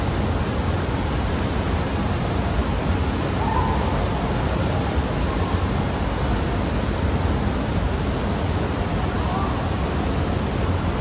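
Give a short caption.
Indoor surf simulator's artificial wave: a sheet of pumped water rushing steadily over the ride surface, a constant even rush with no change in level.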